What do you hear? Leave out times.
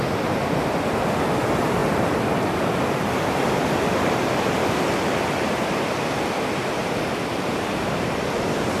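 Ocean surf breaking and washing up a sandy beach.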